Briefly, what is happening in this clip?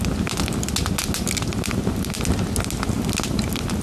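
Open wood fire crackling.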